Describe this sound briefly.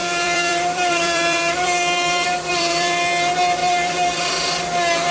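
CNC machine cutting metal.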